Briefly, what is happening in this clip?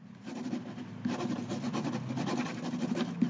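Pencil scribbling on paper in quick, rapid strokes over a low steady hum, ending with a sharp click just before it cuts off.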